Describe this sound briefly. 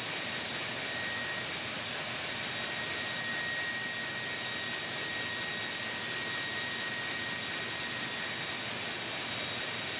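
Ship's engine room machinery running: a steady, unbroken roar with a constant high-pitched whine above it.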